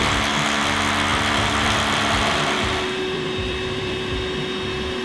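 Steady motor whine: the SDS rotary hammer drill spins with its hammer action stopped as the bit is drawn out of the concrete hole. About three seconds in, it gives way to a quieter, steady shop vacuum sucking concrete dust out of the anchor hole.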